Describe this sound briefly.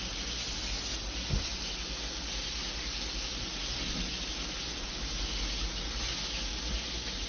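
Snapper slices frying in hot oil in a pan: a steady sizzle, with a few light knocks of a utensil against the pan.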